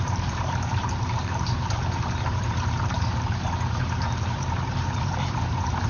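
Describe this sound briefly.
Steady background noise: an even, water-like rush over a low hum, with a faint steady high tone.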